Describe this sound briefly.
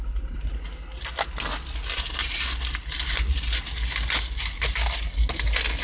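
Clear plastic wrapping being torn open and crinkled off a flat-pack wooden model kit, with scattered clicks and rustles of card and paper.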